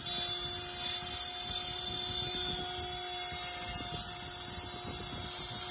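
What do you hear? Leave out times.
CNC router spindle engraving a tube held on the rotary axis: a steady whine over a rough cutting rasp.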